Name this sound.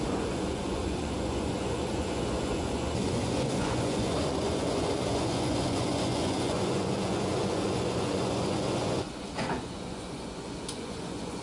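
gas burner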